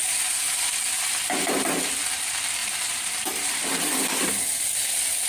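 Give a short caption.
Noodles sizzling steadily in a metal pan.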